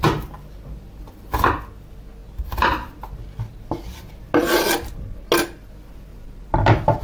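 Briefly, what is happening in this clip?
Small kitchen knife chopping garlic cloves on a wooden cutting board.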